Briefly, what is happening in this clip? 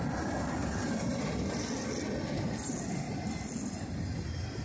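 Freight cars rolling past on jointed rail, a steady rumble with clacking wheels.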